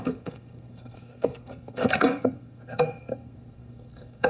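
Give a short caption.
Cast aluminium right-side clutch cover of a KTM EXC engine being worked loose and pulled off the crankcase by hand: a scattered series of metal clinks, knocks and scrapes.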